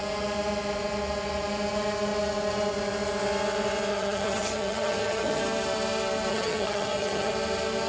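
DJI Phantom 2 quadcopter hovering close by: its four brushless motors and propellers make a steady buzz of several stacked tones, the pitch shifting slightly in the middle as it holds position.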